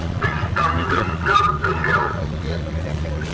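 Men's voices talking over a steady low rumble.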